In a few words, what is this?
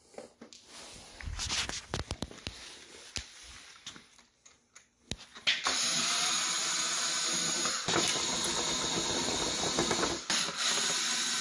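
cordless drill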